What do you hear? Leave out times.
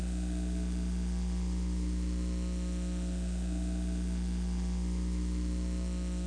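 Steady electrical mains hum with several overtones over a faint hiss.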